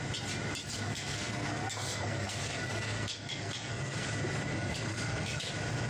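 Metal ladle clanking and scraping against a steel wok as it is cleaned, a quick run of sharp knocks in the first few seconds, over the steady rush of the gas wok burner.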